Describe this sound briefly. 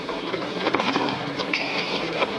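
Tennis rally on a hard court: racquets strike the ball back and forth.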